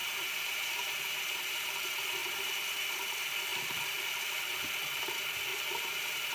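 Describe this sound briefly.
Electric toothbrush running with a steady buzz during tooth brushing.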